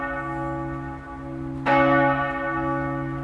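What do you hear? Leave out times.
Several bronze church bells of a five-bell peal (strike tones D♭, E♭, G♭, A♭ and B♭) ringing together, with their low hum notes sounding on under the strikes.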